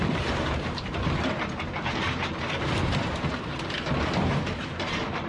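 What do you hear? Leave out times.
Excavator demolition grapple crushing and tearing a car body: a dense run of crunching, crackling sheet metal and breaking parts over a low rumble.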